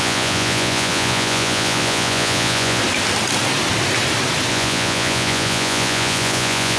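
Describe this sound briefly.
Steady even hiss of outdoor background noise.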